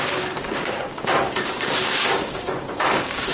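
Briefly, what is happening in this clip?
Snow being scraped and pushed across a hard terrace floor with a long-handled snow scraper, in about five separate swishing strokes.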